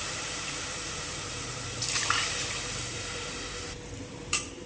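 Water pouring and splashing into a metal pot of soaked rice for kanji, steady for about four seconds, then a single short knock.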